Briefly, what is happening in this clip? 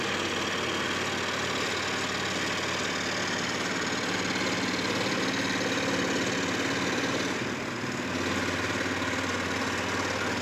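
Woodworking machine running steadily with wood being cut.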